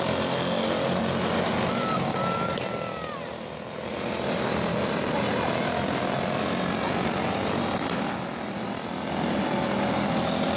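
Several small kids' racing kart engines running flat out as the pack laps the track. The buzz swells as the karts pass, fades twice as they move off, and comes back.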